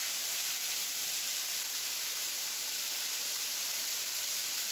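Powerful jet of water from a Hyundai 2-inch submersible mud pump's outlet, spraying against the walls and splashing back down into the tank in a loud, steady rush.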